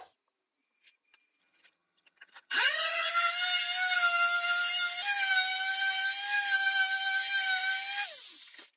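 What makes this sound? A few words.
power tool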